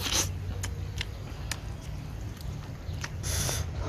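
Mouth sounds of a person eating fish stew from a spoon: a noisy slurp right at the start, a few soft lip smacks and clicks, and a hissier suck about three and a half seconds in.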